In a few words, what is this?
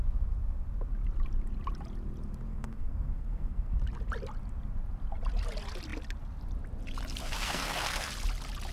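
pouring water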